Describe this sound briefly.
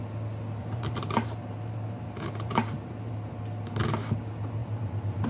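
Chef's knife cutting through a red onion and striking a wooden cutting board.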